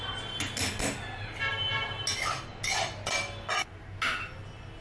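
Stainless-steel cookware clanking: a colander insert and pots knocked and set down on the gas stove. About nine sharp metal knocks, each ringing briefly, come between about a half and four and a half seconds in.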